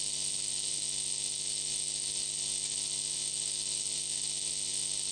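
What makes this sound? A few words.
electrical hum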